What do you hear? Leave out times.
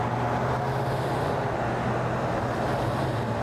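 Motorcade vehicles, black Chevrolet Suburbans and a Chevrolet Express van, driving past one after another: engine drone and tyre noise on the road.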